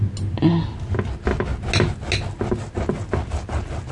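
Knife and fork clicking and scraping on a ceramic plate while slicing through a steamed loaf of Vietnamese pork-and-beef sausage (chả lụa), with a few sharp clinks about two seconds in.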